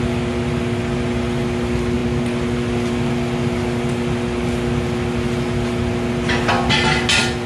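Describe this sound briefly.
Steady electric motor hum in a garage workshop.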